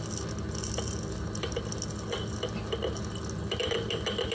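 Glass jars and loose dried herbs being handled: a light rustle, scattered clicks against glass, then a quick run of rattling clinks near the end.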